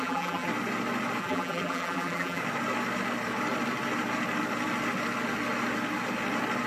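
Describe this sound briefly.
Metal lathe running steadily.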